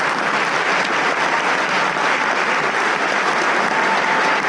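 Audience applauding, a loud, steady clapping in a large hall.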